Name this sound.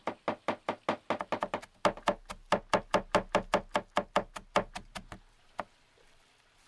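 knife chopping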